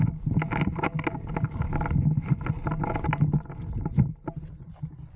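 Handling noise on a body-worn camera as an airsoft player moves with his rifle: gear and clothing rubbing, with many irregular clicks and knocks over a rough rumble. It gets quieter about four and a half seconds in.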